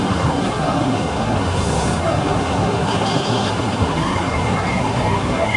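Busy street traffic: many motorcycle taxis and cars running and passing, a steady rumble.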